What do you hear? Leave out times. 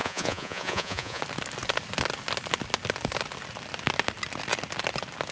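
Rain falling on the MSR Elixir 1 tent's fabric, heard from inside the tent: a steady patter of many separate drops landing at irregular moments.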